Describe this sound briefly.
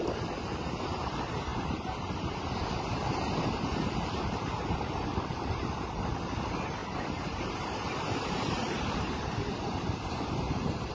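Rough sea surf breaking and washing ashore, a steady rushing noise.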